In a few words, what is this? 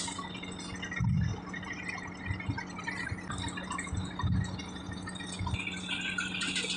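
air hose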